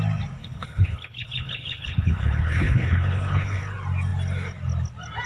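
Birds chirping in short calls over the steady low hum of a Kubota tractor's diesel engine working a rotavator some way off.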